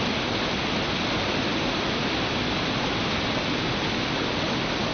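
Heavy rain falling in a steady downpour, an even hiss with no breaks.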